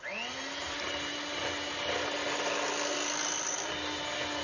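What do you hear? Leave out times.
Electric hand mixer beating eggs, oil and sugar in a glass bowl.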